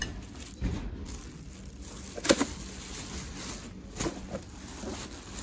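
Handling noise as thrifted items are moved and set down: a few knocks and light rustling, the loudest knock about two seconds in.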